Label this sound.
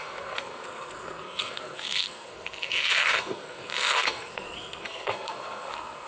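eating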